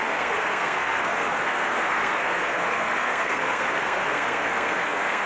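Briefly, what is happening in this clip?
A large concert audience applauding steadily, greeting the soloist and orchestra before the piece.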